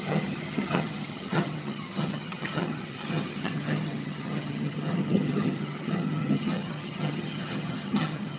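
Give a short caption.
Southern Railway U class 2-6-0 steam locomotive pulling away under load.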